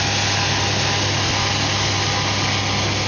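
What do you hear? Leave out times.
Combine harvester running while cutting wheat: a steady engine hum under a loud, even rushing of the threshing machinery.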